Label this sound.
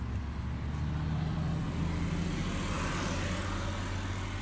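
vehicle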